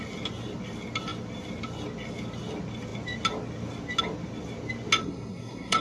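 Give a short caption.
A utensil stirring a pot of simmering maja blanca mixture, with irregular scrapes and sharp clinks against the pot's side, some of them ringing briefly. A low steady hum sits underneath.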